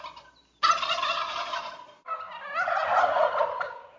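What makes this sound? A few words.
goose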